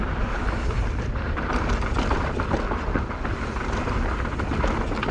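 A mountain bike running fast down a dirt trail. Wind rumbles on the microphone, the tyres rush over the ground and many small clicks and rattles come from the bike.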